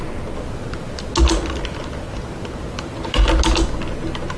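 Computer keyboard keystrokes: one or two about one and a half seconds in, then a quick run of several keys a little after three seconds, as a short word and Enter are typed at a terminal prompt.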